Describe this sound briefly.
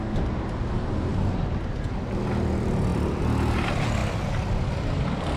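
City street traffic noise: a steady low rumble of vehicles.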